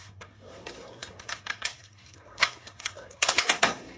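Sharp clicks and crinkles of plastic packaging being handled as eggs are got out of a plastic egg carton and bag, ending in a quick run of loud clicks, with quiet murmured voices between.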